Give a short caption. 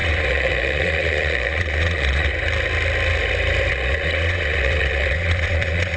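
Norton 750 Commando's parallel-twin engine under hard acceleration up a hill climb. The revs rise and fall repeatedly through the gears, with brief dips at the shifts.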